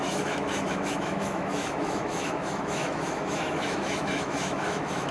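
Scrub sponge rubbing back and forth over a cow's clipped hide in quick, even strokes. This is the iodine surgical scrub of the flank before the incision.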